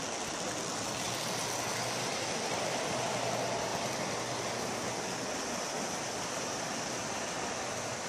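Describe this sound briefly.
O gauge model trains rolling on their track.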